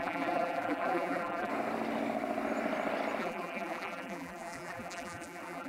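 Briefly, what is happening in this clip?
Diesel engine of a loaded log truck and trailer running under load.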